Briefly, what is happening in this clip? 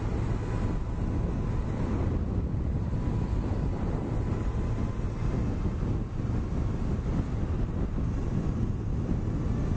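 Heavy wind buffeting the camera microphone while riding a Honda CBR1100XX Super Blackbird, with the motorcycle's inline-four engine running steadily underneath.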